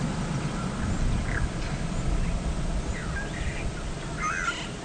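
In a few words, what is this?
bird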